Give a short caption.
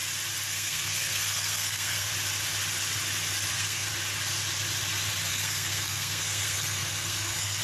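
Tomato masala frying in oil in a pan with a steady sizzle over a low hum.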